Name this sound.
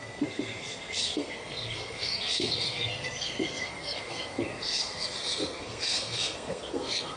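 birds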